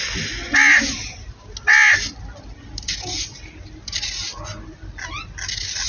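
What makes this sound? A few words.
bird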